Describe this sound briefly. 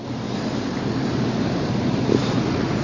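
Steady traffic noise on a city street, with vehicles running past, picked up by a reporter's open microphone. It cuts in suddenly a moment in as the live remote audio is switched on.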